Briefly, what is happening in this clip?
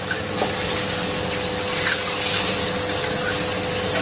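Chicken karaage deep-frying in a wok of very hot oil, a steady sizzle, with scattered clinks and scrapes of a metal spider strainer against the wok. A steady hum runs underneath.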